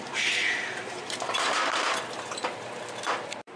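Pots and dishes being shifted by hand: several short scrapes and knocks, the loudest about one and a half seconds in, with a sharp clink near the end.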